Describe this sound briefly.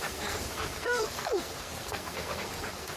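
Silver foxes whining and yipping in short, high, bending cries.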